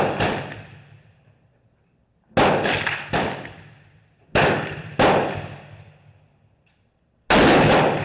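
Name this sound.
gunshot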